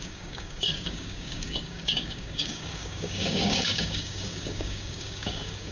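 Stainless-steel drumstick racks clinking against the kettle grill's metal charcoal grate as they are lifted and moved: a handful of sharp metallic clinks, the loudest about four seconds in.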